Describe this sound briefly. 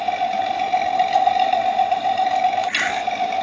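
Small electric gear motors and plastic gears of a toy remote-control excavator whining at a steady pitch as the boom and bucket move, with a few sharp clicks.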